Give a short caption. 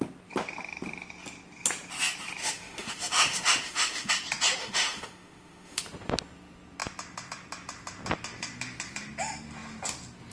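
Baby laughing hard in bursts and clapping her hands.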